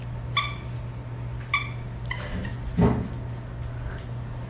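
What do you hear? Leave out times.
Pembroke Welsh corgi puppy giving short high-pitched yips.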